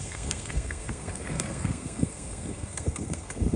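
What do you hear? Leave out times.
Wind buffeting the microphone over the wash of sea surf breaking below, with a few faint short ticks scattered through.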